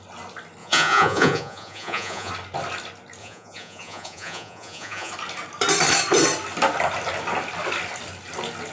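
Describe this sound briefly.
Steel plates being hand-washed under a running tap: water splashing while the plates are scrubbed.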